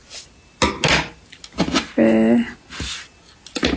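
Scissors snipping through acrylic crochet yarn amid a few light clicks of handling, with a short hummed voice sound about two seconds in.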